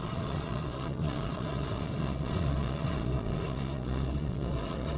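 Steady road and engine noise of a moving car, heard inside the cabin.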